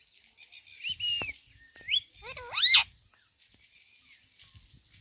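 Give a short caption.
Rose-ringed parakeet calling.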